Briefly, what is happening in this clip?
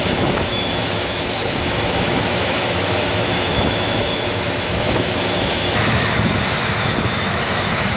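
Twin turbofan engines of a Cessna Citation business jet running at idle, a steady whine with high-pitched tones.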